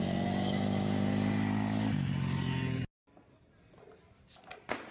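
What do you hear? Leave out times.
Several small dirt-bike engines running hard together.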